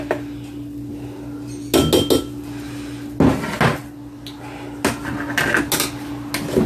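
Plastic measuring spoon clicking, tapping and scraping against a can and a small glass bowl as powder is scooped out: a string of sharp clicks and clinks, the loudest about three seconds in, over a faint steady hum.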